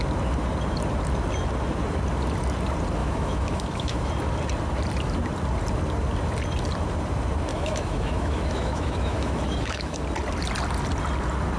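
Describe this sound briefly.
Harbour water lapping and gurgling against the rocks of the shore, with small scattered splashes. A steady low rumble runs underneath.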